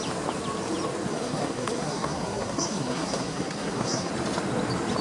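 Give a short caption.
Rural outdoor ambience: a steady background rush with faint, scattered high bird chirps.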